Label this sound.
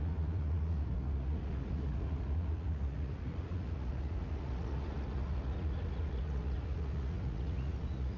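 ship engine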